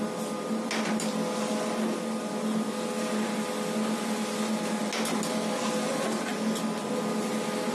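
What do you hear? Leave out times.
A black-and-white 2-in-1 printer-scanner printing a two-page job.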